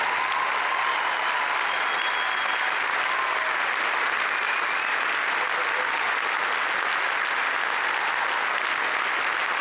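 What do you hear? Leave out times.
Audience applauding steadily.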